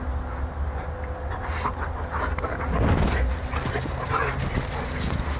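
Two dogs play-fighting, with scuffling and open-mouthed play-biting noises and one louder burst about two and a half seconds in.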